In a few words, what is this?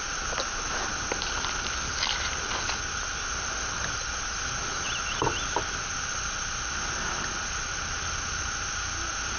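boat handling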